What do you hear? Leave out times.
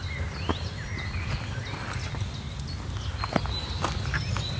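Birds chirping faintly with many short calls throughout, over a low outdoor rumble, with a few scattered soft clicks.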